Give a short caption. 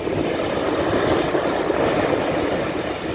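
Surf on a sandy beach.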